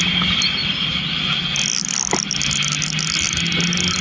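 Shimano Stradic CI4+ spinning reel being cranked to bring in a hooked fish, a steady winding whirr with fast fine clicking from about two seconds in. A steady high chirring of insects runs underneath.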